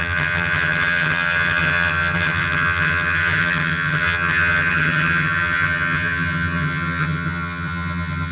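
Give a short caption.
Ski-Doo MXZ 670 snowmobile's two-stroke engine through a new Walker silencer, running at low revs.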